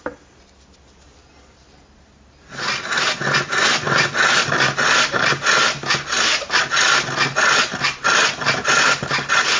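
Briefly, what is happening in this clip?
Hook tool cutting a spinning wooden bowl blank on a pole lathe: a rasping sound of wood being shaved, in quick repeated strokes.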